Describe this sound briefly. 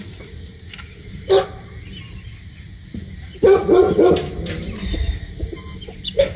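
A dog barking.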